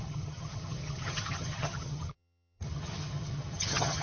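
Water splashing and sloshing as a macaque thrashes in a shallow muddy stream, over a steady low rumble. The sound cuts out for about half a second halfway through, and the splashing grows louder near the end.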